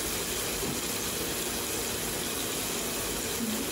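Chopped onions frying in oil in a pan, a steady sizzle.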